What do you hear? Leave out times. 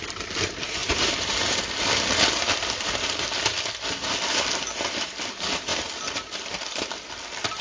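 Mixed vegetables poured from a crinkling plastic bag into a glass baking dish.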